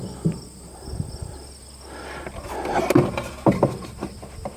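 Plastic air filter cover on a standby generator engine being unclipped and lifted off: a few light clicks and rattles, the sharpest a little past halfway. Faint steady insect chirring underneath.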